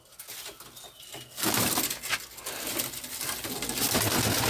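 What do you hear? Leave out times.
Domestic pigeons cooing.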